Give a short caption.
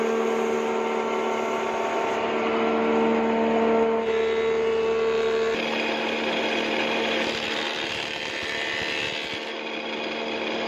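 Woodworking machine running with a steady hum as its spinning cutter head shapes a wooden cooking spatula blank.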